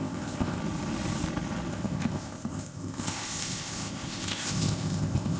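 Steady rushing background noise, with a soft click about half a second in and faint rustling as a small perch is unhooked by hand.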